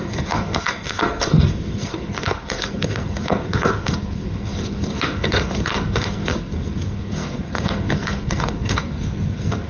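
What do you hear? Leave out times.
Tarot deck being shuffled by hand: a long, irregular run of soft card snaps and slides.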